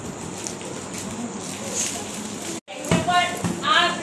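Indistinct room noise with faint voices. The sound drops out suddenly just under three seconds in, then a voice starts speaking clearly near the end.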